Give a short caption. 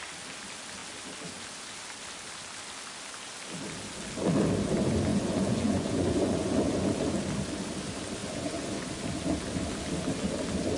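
Thunderstorm: steady rain hiss with two long rolls of thunder.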